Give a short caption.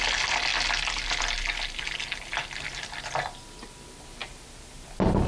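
Balloon whisk stirring egg whites and sugar for Swiss meringue in a stainless steel bowl.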